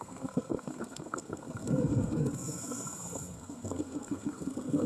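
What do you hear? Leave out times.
Underwater breathing through a diver's regulator.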